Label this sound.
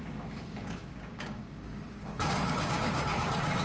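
engine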